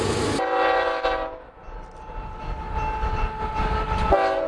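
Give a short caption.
BNSF freight train's locomotive air horn sounding a series of long and short blasts, several notes at once, over the steady low rumble of the passing train.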